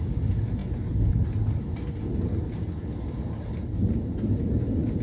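Distant thunder rumbling on without a break from a storm cell with near-constant lightning, with faint scattered ticks of rain.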